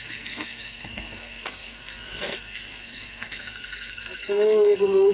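Crickets and other night insects chirring steadily in several high, unbroken tones. A man's voice starts near the end.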